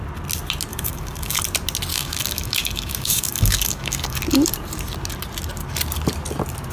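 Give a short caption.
Rolls of washi tape being unwrapped and handled: packaging tearing and crinkling in irregular bursts of crackles and clicks, with quiet gaps between them.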